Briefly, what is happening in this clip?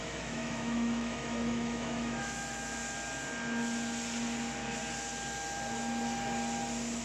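A Doosan five-axis CNC machining centre side-milling 1.4301 stainless steel with a ZCC-CT 16 mm four-flute end mill at about 3,580 rpm under flood coolant.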